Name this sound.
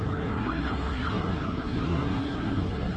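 police siren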